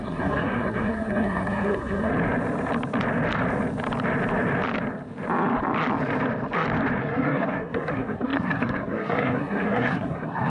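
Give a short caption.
Steady wind noise buffeting a mast-mounted camera's microphone on a sailing windsurf board, mixed with water rushing under the board.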